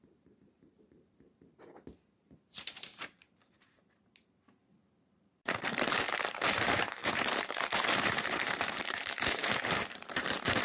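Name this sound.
ramen packet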